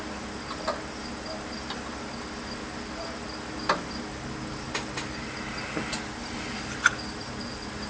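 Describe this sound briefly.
Small handling sounds of steel tweezers and masking tape on a plastic model.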